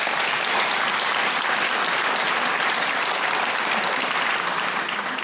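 Studio audience applauding, tapering off near the end.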